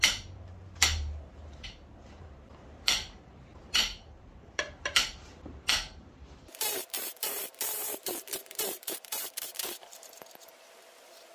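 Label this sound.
head bolts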